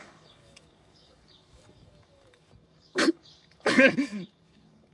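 A man's two wordless cries of distress: a short sharp one about three seconds in, then a longer wavering one just after.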